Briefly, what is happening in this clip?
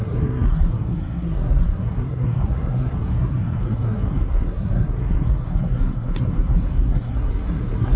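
Steady low engine and road rumble inside a Volkswagen Polo in city traffic.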